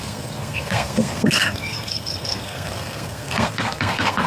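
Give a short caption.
Wooden pestle pounding rapidly in a stone mortar, crushing a chilli paste. It comes in three bouts.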